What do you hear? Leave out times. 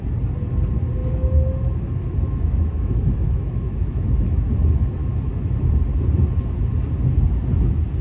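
Tokaido Shinkansen Kodama train running, heard from inside the passenger cabin: a steady deep rumble with a few faint clicks.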